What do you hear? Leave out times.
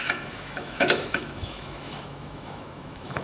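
Hand tools on steel: a long socket wrench with a 19 mm socket clicking and clinking against the nuts of a car's front strut-to-knuckle bolts as they are loosened.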